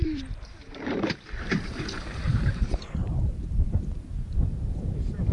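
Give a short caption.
Sheet ice on a frozen lake being broken: many short sharp cracks and clinks of ice plates and shards on the frozen surface, over wind buffeting the microphone.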